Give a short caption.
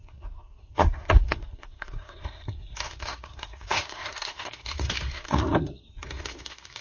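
Foil-lined plastic inner bag of a snack box crinkling and tearing open.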